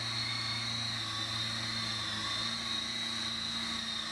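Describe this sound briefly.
E-sky Lama coaxial electric RC helicopter in flight: a steady high motor whine over a lower hum.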